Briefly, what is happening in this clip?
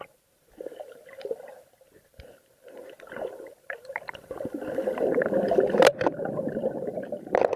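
Muffled gurgling and sloshing of seawater heard through a submerged camera.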